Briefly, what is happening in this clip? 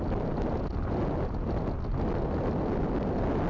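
Wind buffeting the microphone of a bicycle-mounted action camera while riding: a loud, steady, low rumble.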